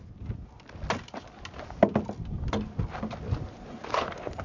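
Sharp mechanical clicks and clacks of a Turkish bullpup box-magazine shotgun being worked to clear a jam, with handling knocks as it is moved.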